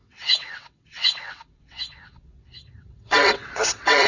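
Necrophonic spirit-box app playing from a phone: a string of short, whispery, speech-like fragments drawn from its sound bank, about half a second apart, then a louder, longer run of voice sounds near the end.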